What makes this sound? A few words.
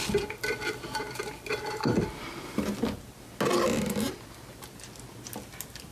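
water splashing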